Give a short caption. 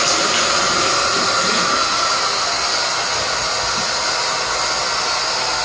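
A household toilet flushing: a couple of small clicks.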